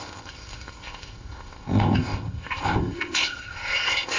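Steel parts of an Erickson truck bed extender clanking and scraping as the long tube is worked out of the hitch receiver, with one sharp metal clink about three seconds in.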